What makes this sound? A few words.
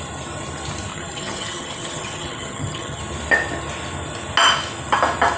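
cooking utensil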